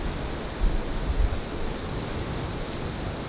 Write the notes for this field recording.
Inside the cave, Sound of the waves, Aboriginal rally venue